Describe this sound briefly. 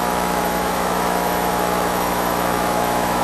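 Steady electrical mains hum over a layer of hiss: the background noise of the recording, with nothing else happening.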